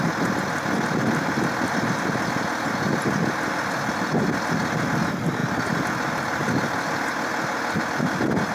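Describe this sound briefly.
Heavy diesel truck engine idling steadily, with irregular low gusty rumbles over it throughout.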